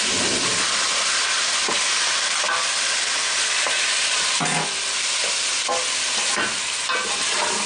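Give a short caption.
Ground beef and dried onions sizzling steadily in a stainless steel pot over medium heat.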